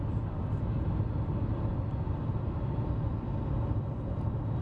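Steady low road rumble of a moving car, heard from inside the cabin.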